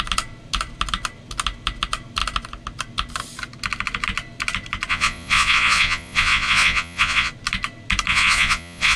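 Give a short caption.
Typing on a Redragon K599 Deimos mechanical keyboard with Redragon RD Red linear switches and PBT OEM-profile keycaps.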